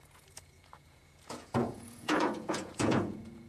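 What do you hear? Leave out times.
Savage Gear telescoping folding landing net being dropped into a pickup truck bed.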